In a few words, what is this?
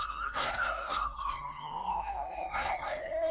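siren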